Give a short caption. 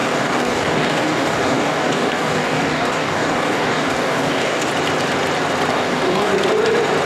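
Steady machine hum with a constant hiss, as of the motors of a homemade refrigeration and air-conditioning rig running.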